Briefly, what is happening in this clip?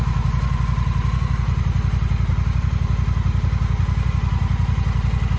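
2021 Honda Rebel 1100 DCT's 1,084 cc parallel-twin engine idling steadily.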